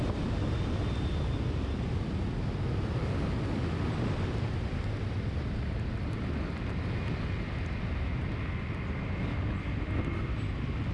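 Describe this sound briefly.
Off-road vehicle's engine driving through dune sand on paddle tires.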